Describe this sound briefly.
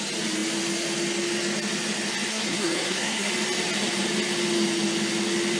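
Corded electric drill running steadily with a step bit, boring a hole through clear acrylic sheet.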